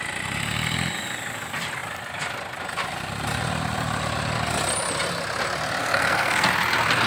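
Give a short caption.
Mahindra tractor diesel engines running, the revs surging up and down several times as the tractor pulls away and works.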